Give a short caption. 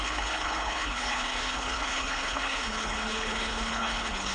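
Exhaust of a 2018 BMW M2's turbocharged inline-six, fitted with an M Performance exhaust and aftermarket downpipes, pulling hard through several gears. The pitch rises in each gear and drops at each shift.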